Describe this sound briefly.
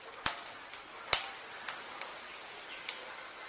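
Hot mustard oil sizzling low around a tempering of bay leaves, dried red chillies and panch phoron, with sharp pops from the spices every so often.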